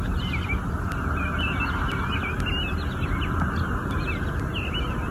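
Small birds chirping: many short, quick high chirps overlapping throughout, over a low steady rumble.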